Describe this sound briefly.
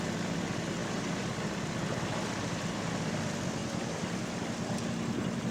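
Tiller-steered outboard motor on a small aluminium fishing boat, running at a steady low trolling speed: an even low hum with a noisy wash over it.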